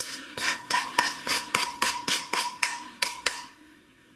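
A spoon knocking and scraping ground beef and grease out of a tilted metal skillet: a quick run of sharp knocks, about four a second, with the pan ringing faintly. It stops about three and a half seconds in.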